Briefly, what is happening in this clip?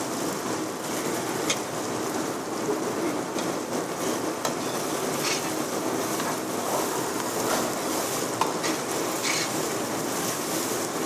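Chopped onion, garlic and tomato paste sautéing in a large aluminium pot, sizzling steadily as they are stirred with a metal utensil, with a few sharp clicks of the utensil against the pot.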